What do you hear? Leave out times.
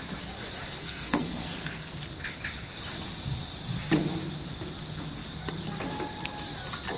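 Steady high chirring of insects, with a few dull knocks from a small rowboat as a person steps and shifts his weight on it.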